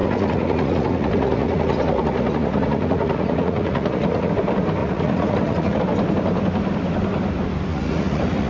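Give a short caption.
Heavy diesel engines of a Bell B40D articulated dump truck and a Caterpillar 345C L tracked excavator running steadily.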